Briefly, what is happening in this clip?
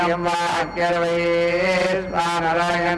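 Male Vedic chanting: Sanskrit mantras recited in long, held tones that move in small steps of pitch, with a steady low hum underneath.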